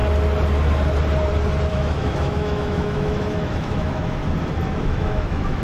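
Old New Holland Clayson combine harvesters driving along a road: a steady low engine drone as one passes close and pulls away while the next approaches. A mechanical whine from the passing combine fades out about two and a half seconds in.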